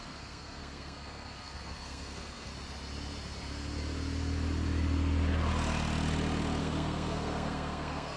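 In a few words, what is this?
motor vehicle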